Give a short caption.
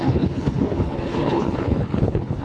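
PZL W-3A Sokol helicopter in display flight: its main rotor beats rapidly and steadily over the running turbine engines.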